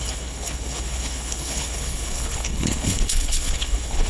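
A person chewing a freshly fried horse mackerel, with a few faint sharp clicks and a brief low murmur about three seconds in, over a steady low rumble.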